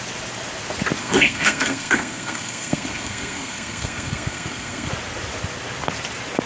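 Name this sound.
rain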